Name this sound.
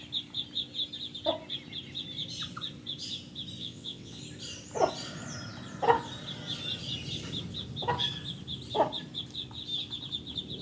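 chicken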